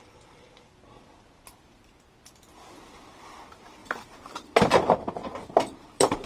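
Metal clip and collar hardware clinking and jangling as a training lead is clipped onto a dog's collar, with a few loud clattering knocks about five seconds in and again about six seconds in.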